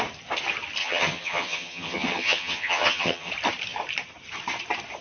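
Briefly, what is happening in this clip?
Wet mud squelching and sloshing, with leaves and stalks rustling, as a person digs by hand in waterlogged ground; many short, irregular sounds.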